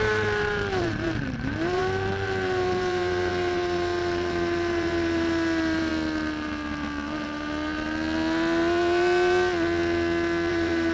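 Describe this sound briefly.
600 cc supersport racing motorcycle engine at high revs, heard on board while lapping the circuit. The note climbs and falls.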